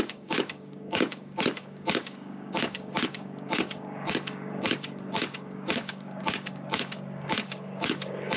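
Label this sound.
pistol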